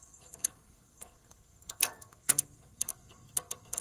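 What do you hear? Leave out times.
Tongue-and-groove pliers clicking and clacking on aluminum coil tubing and its soldered return bends: sharp, irregular metal clicks.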